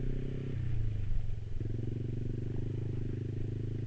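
Yamaha 155 cc single-cylinder scooter engine running under way over a rough gravel track. The engine note eases off under a second in and comes back sharply a little under two seconds in, as the throttle is closed and reopened.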